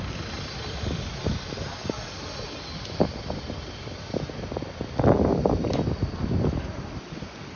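Outdoor city street noise with traffic, broken by scattered short knocks and a louder stretch of low rumbling a little past the middle.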